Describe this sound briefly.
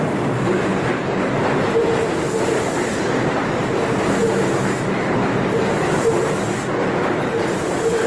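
New York City subway train running, heard from inside the car: a loud, steady noise of wheels on the rails and the rattling car body, with faint steady tones underneath.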